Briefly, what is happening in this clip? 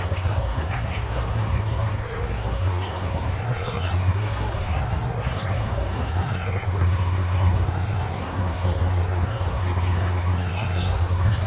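Outdoor insect chorus.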